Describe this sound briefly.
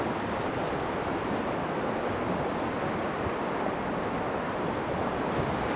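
Fast river current rushing over a shallow riffle around a wading angler, a steady loud wash of water.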